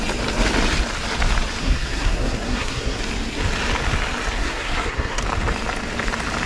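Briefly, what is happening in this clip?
Mountain bike tyres rolling over a dirt trail with a constant crackle, under steady wind rush and low rumble on an action camera's microphone.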